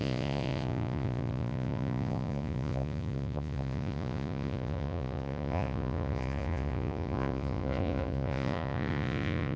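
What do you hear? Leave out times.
1999 Mazda Miata Spec Miata race car's 1.8-litre four-cylinder engine heard from inside the stripped, caged cabin, running hard at racing speed.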